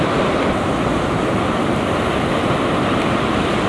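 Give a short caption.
Surf on a beach: a steady, even rush of wave noise with no breaks.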